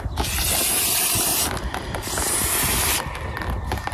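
Aerosol cleaner spray can hissing in two bursts, the first about a second and a half long, the second about a second, as it is sprayed onto a fuel filter clogged with sediment to flush it out.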